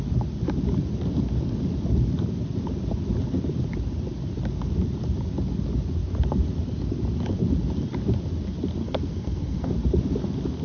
Pergola, Malvern, UK - Ducklings Hatching
Recorded after the mallard heart beat this must be the sound of 10 ducklings peckiing their way out of the shells. Recorded with the same contact mic fixed under the roof planks and a MixPre 3